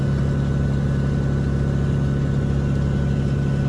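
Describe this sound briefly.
Single-engine piston airplane's engine and propeller running at takeoff power, a loud steady drone that holds one pitch without rising or falling.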